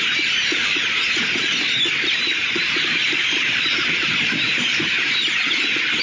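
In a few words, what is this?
chicken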